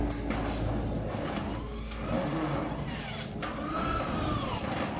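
A motor revving up and down twice, its pitch rising then falling each time, over steady background noise.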